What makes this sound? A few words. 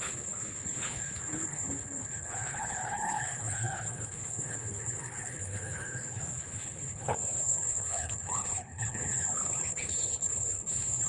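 rooster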